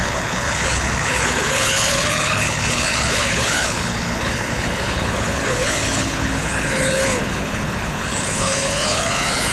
Floodway, New Taipei City - Remote control car
Remote control car, Zoom H4n+Rode NT4
New Taipei City, Taiwan, 12 February 2012